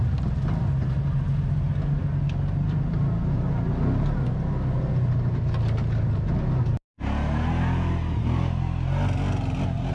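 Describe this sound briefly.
Kawasaki Teryx side-by-side's V-twin engine running steadily under load as it crawls a rocky trail, picked up close by a hood-mounted camera.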